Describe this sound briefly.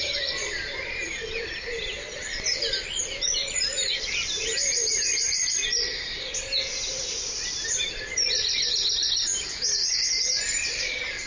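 Birdsong: several birds chirping, with short rapid trills repeating throughout over a faint background hiss.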